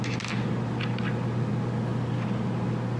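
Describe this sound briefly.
Steady low room hum from a fan, with a few light taps and clicks of clay tools against the wooden work table.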